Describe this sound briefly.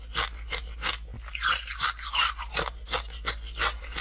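Ice sticks bitten and chewed close to the microphone.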